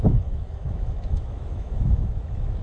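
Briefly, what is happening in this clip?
Wind buffeting the microphone of a moving bicycle rider: a steady low rumble.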